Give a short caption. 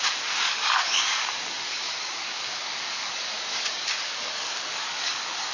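Steady high outdoor hiss.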